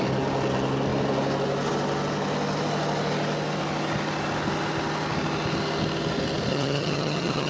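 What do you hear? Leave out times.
Heavy truck's diesel engine idling steadily.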